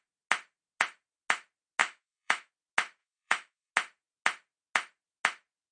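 Slow, evenly spaced single claps, about two a second and about thirteen in all.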